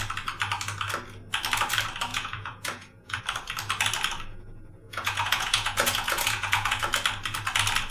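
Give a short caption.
Typing on a computer keyboard.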